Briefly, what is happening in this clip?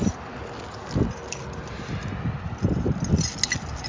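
Light metallic jangling and clinking with scattered dull knocks.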